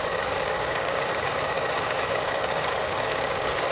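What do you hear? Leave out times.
A steady, fast mechanical rattle with a faint high whine.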